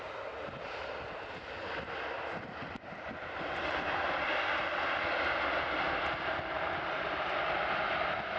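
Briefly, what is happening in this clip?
Boeing 737-800 jet engines (CFM56-7B turbofans) running on the landing rollout just after touchdown.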